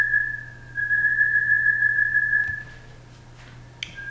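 A steady, high-pitched whistle-like tone with no change in pitch, over a faint low hum. It drops out briefly near the start and again after about three seconds, then comes back near the end, just after a sharp click about four seconds in.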